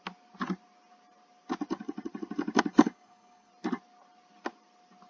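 Computer keyboard typing. A couple of single key presses come first, then a quick run of about a dozen keystrokes lasting just over a second, then two more presses. A faint steady hum runs underneath.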